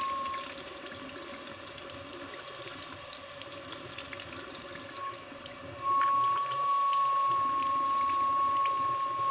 domestic sound. I discovered that when a stream of water from the faucet hits the bottom of my tea brewer on a certain angle, it makes a nice, gentle whistling sound. (roland r-07)
Poznań, Poland, January 2019